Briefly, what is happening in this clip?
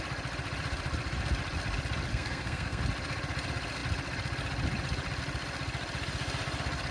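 A vehicle engine idling steadily with a low rumble.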